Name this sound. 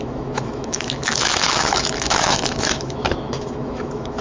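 foil wrapper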